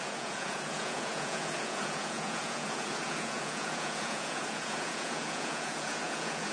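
A steady, even hiss of background noise with no distinct sounds in it.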